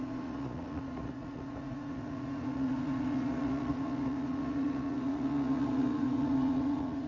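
Motorboat engine running at a steady pitch with a constant hum, over a rushing noise of water and wind. It grows a little louder about two and a half seconds in.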